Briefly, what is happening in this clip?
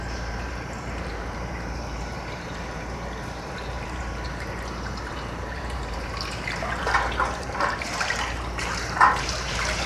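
Water in a hydrographic dipping tank sloshing and splashing in irregular bursts as a dash bezel is worked under by hand.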